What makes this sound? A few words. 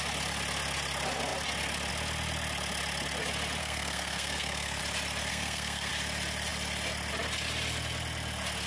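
tractor engine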